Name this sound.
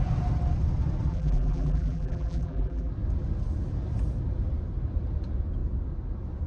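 car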